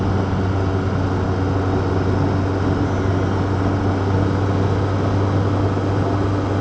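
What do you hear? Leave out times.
Motorcycle engine running steadily at cruising speed over a constant rush of noise.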